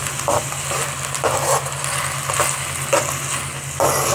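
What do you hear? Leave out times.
Sliced onions sizzling in hot oil in a frying pan, being lightly fried.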